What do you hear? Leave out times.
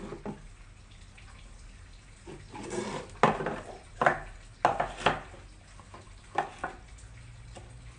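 Hard plastic storage baskets and plastic detergent bottles knocking and clattering as they are handled and set down on a tiled floor, a string of scattered knocks.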